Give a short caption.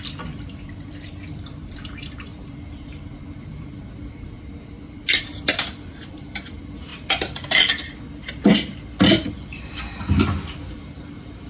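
Kitchen utensil sounds at a nonstick frying pan: a faint pour and a spoon scraping coconut milk from a plastic packet.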